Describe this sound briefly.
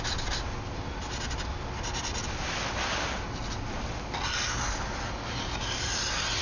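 Felt-tip permanent marker writing on the label of a plastic gallon jug, a series of short strokes with brief pauses between them.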